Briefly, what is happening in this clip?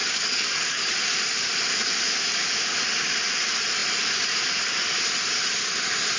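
Small model turbine engine of a radio-controlled Lama SA 315B helicopter running with a steady hiss and a high whine that rises slowly in pitch as the engine spools up and the rotors come up to speed.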